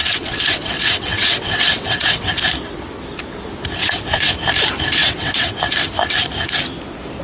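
Stone roller scraping back and forth over chopped onion on a flat grinding stone (sil-batta), a rhythmic rasping of about three strokes a second. It comes in two bouts, with a pause of about a second near the middle and a stop shortly before the end.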